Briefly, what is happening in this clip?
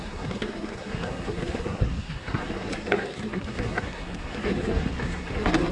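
Specialized Stumpjumper mountain bike rolling fast down a dirt trail: a steady rush of wind buffeting the microphone, tyres on dirt, and the bike rattling with frequent sharp clicks and knocks over bumps.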